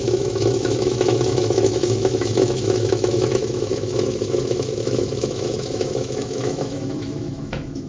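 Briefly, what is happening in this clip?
Tap water pouring from the inlet into the empty plastic wash tub of a twin-tub washing machine.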